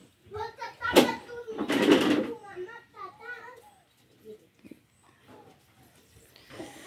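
Indistinct talk, including a child's voice, with a sharp click about a second in and a short rush of noise just after, then another brief rush of noise near the end.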